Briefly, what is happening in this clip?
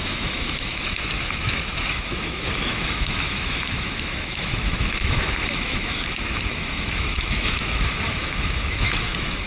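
Heavy storm surf breaking and churning against a rock sea wall, a steady rumble and wash of water with wind buffeting the microphone. Scattered sharp ticks stand out over it.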